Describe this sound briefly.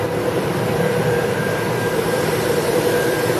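Fadal VMC 3016 vertical machining centre powered up, giving a steady whirring hum with several steady tones over it.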